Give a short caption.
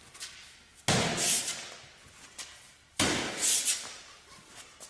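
Five heavy sandbags, thrown one after another over a bar, hit a concrete floor.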